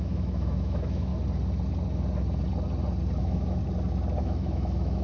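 Sailboat's engine running steadily under way: a low, even drone.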